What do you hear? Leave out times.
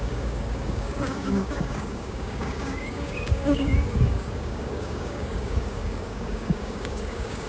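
Honeybees buzzing around an open hive: a steady, dense colony hum. A few brief knocks, from handling during the inspection, stand out over it.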